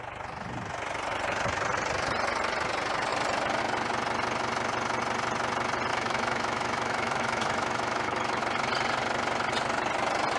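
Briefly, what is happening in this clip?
Mahindra compact tractor's diesel engine running under load while it works the front-end loader, lifting a generator in the bucket.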